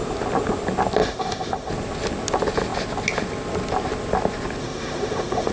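Cockatiel pecking and nibbling at a peeled hard-boiled egg: a run of small irregular beak clicks and taps, with a sharper click about a second in and another about three seconds in.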